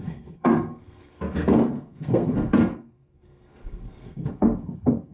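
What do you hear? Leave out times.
Wooden knocks and thuds of hand-cut mortise-and-tenon timber joints being pushed and knocked together.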